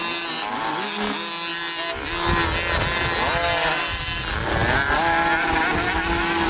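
Several youth 50cc and 65cc two-stroke motocross bikes revving, their engine pitch rising and falling in overlapping sweeps.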